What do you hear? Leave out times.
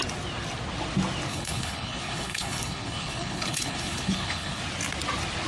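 Scissors snipping through raw blue crab shells as the crabs are cleaned.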